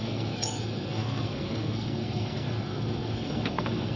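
Spinning reel's drag giving a brief high-pitched zip about half a second in, as a hooked bass pulls line against light 8-pound line, over a low steady hum.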